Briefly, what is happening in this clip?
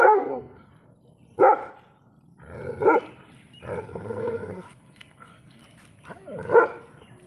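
Leashed dog barking repeatedly in short, sharp clusters, with a few longer, drawn-out calls in between, at cows in front of it.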